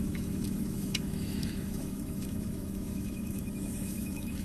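Seawater lapping and splashing against shoreline rocks over a steady low rumble, with a few faint clicks.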